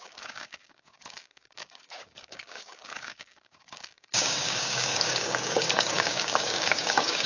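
Food frying in hot oil: faint scattered crackles and pops at first, then, about four seconds in, a sudden loud, steady sizzle thick with spitting crackles.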